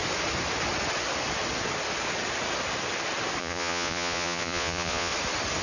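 Steady, even hiss of background noise, with no distinct events.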